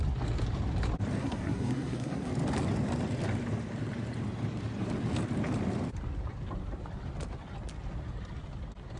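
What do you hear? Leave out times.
Vehicle driving slowly over a rough, rocky dirt road, heard from inside the cabin: a steady low rumble of engine and tyres with scattered sharp knocks and rattles from the bumps.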